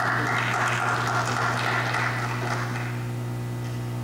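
A few people in the congregation clapping, sparse and irregular, dying away after about two and a half seconds.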